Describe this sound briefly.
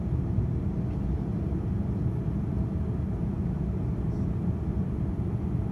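Steady low rumble of jet engine and airflow noise inside a Boeing 787-9 airliner's cabin in flight, heard from a window seat beside the engine.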